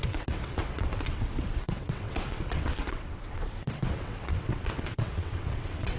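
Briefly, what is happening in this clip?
Fireworks display: aerial shells bursting in a rapid, dense barrage of bangs over a continuous low rumble.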